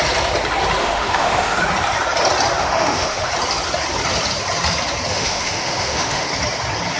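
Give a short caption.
Model electric trains running on a layout, heard as a steady rushing of wheels on the track with motor hum.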